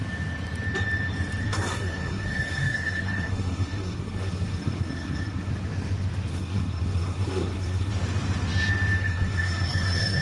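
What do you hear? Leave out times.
Freight train cars rolling past on the rails: a steady low rumble with high wheel squeal that comes and goes.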